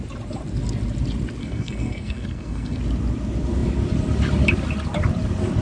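Water sloshing and trickling in an aluminium pot holding live catfish, with a few small splashes a little past the middle, over a low steady rumble.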